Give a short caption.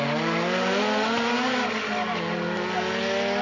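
Two small race cars, one a Fiat Uno, launching side by side in a drag race. Their engines rev hard, rising in pitch and dropping back at each of several gear changes.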